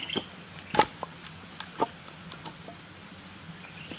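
Split firewood logs knocking as they are set down and stacked in a stone fire ring: one sharp knock about a second in, another a second later, and a few lighter clicks. A bird chirps briefly at the start.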